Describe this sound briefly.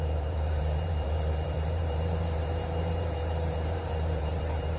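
Truck-mounted borewell drilling rig running steadily, its engine giving a heavy, even low drone, with a faint higher tone slowly falling in pitch.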